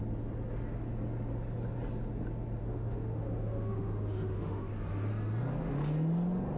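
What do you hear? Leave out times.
Drift car's engine running hard.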